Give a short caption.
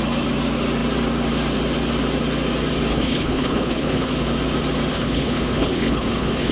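Woodland Mills HM122 bandsaw sawmill running steadily under load, its engine holding an even pitch as the band blade saws through a pecan cant.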